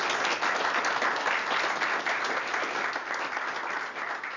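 Audience applauding: a dense patter of many hands clapping, tapering off gradually in the second half.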